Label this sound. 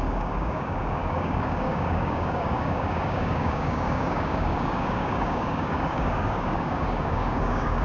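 background noise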